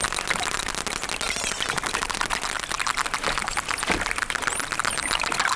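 Atlantic spotted dolphins heard underwater: rapid trains of echolocation clicks, with a high whistle gliding up and down near the end.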